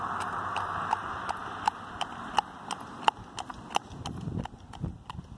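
Black-and-white paint horse's hooves clip-clopping on an asphalt road in a steady, even beat of about three strikes a second, growing fainter as the horse moves away.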